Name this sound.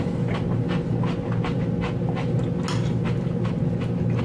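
spoon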